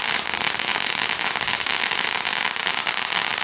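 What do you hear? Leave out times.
Utopia ground fountain firework spraying sparks with a dense, continuous crackle and hiss.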